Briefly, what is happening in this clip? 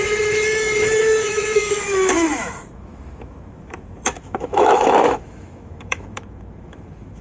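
Electric drive motor and gearbox of a tracked RC model GAZ-66 truck whining as it runs.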